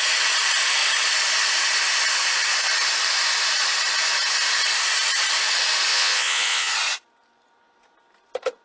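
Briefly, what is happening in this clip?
Handheld gas torch flame hissing steadily while it heats a miniature engine crankshaft joint.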